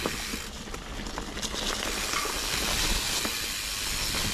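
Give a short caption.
Mountain bike riding along an overgrown dirt singletrack: steady tyre and trail noise with a low rumble, and scattered clicks and rattles from the bike over the rough ground.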